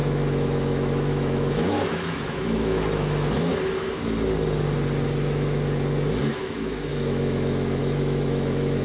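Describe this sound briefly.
Exhaust of a G30 BMW 540i's turbocharged 3.0-litre inline-six, running at its fast idle just after a cold start.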